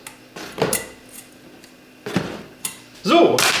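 Hands handling a CPU tower cooler and its fan clips on a motherboard: a sharp click about a second in, a couple of softer knocks, and louder handling noise near the end.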